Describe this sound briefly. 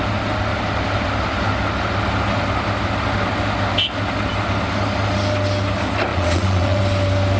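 Diesel engines of a Komatsu PC210LC-8 crawler excavator and a Kamaz tipper truck running steadily as the excavator digs and loads, with a high whine that comes and goes over the engine hum. A few sharp knocks come from the bucket working and soil landing in the truck's steel tipper body.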